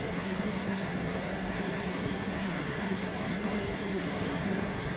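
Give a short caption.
Freight cars of a long train rolling past, a steady rumble and clatter of steel wheels on the rails.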